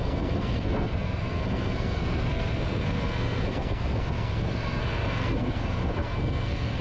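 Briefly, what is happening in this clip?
Motorcycle engine running steadily as the bike rides along, with wind noise on the bike-mounted microphone; the engine note shifts a little in pitch now and then.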